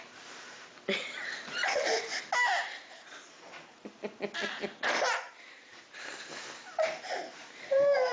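Toddler crying in a tantrum: several loud wailing outbursts with short gaps, the last one a long falling wail near the end.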